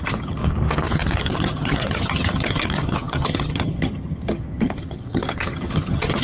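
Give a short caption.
Dense, irregular crackling and clicking, like fine crinkling or rustling.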